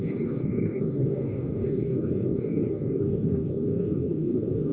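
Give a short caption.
Vertical CNC machining center milling a metal block with an end mill.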